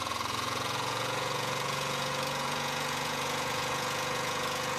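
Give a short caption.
Wilesco D24 toy steam engine running fast, its cylinder and flywheel making a rapid, steady chuffing rattle.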